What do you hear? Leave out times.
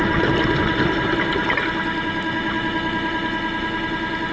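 Diver propulsion vehicle (underwater scooter) motor running steadily underwater: a constant whine with an even, pulsing hum.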